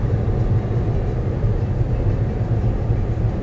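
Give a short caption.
Car driving at road speed, heard from inside the cabin: a steady rush of road and engine noise with a low hum.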